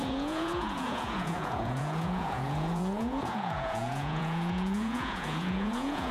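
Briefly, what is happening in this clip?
Toyota Chaser JZX100 Tourer V's turbocharged 1JZ straight-six revving hard through a burnout and donuts.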